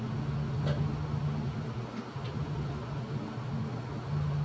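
Steady low mechanical hum of machinery running, with a few light clicks about half a second in and again just past the middle.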